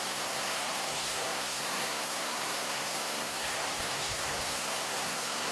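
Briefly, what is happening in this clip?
Small waterfall cascading over rocks into a stream pool.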